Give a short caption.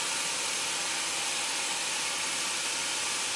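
Sawmill band saw blade cutting lengthwise through a teak log.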